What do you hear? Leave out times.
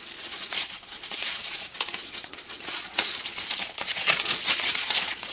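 Chocolate bar packaging crinkling and rustling as it is handled, a dense run of sharp crackles.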